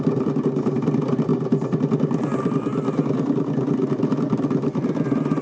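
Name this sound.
hand drum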